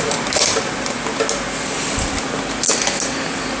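Sharp plastic clicks and taps as a power adapter is handled and pushed into a wall socket: two distinct clicks, about half a second in and just under three seconds in, with a few fainter ticks between.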